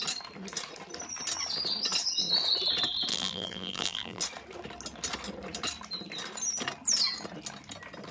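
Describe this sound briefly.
Miniature hand pump being worked: quick small clicks and rattles from the handle, with water running from the spout and splashing into a small pool. High chirps sound faintly in the background.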